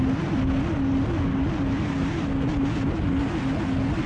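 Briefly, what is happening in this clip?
Modified Kawasaki SX-R 160 four-stroke engine of a stand-up racing jet ski running hard.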